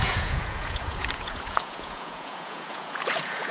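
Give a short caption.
Water sloshing and splashing at the surface.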